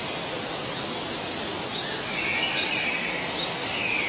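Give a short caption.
A chorus of birds calling: many short chirps and whistles.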